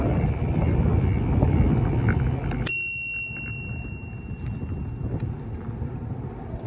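Wind rushing on the microphone, then a bicycle bell rung once about three seconds in, its single tone ringing on for about a second and a half.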